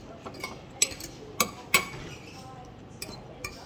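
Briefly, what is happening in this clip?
Cutlery clinking and scraping on a plate while eating noodles: scattered light clicks.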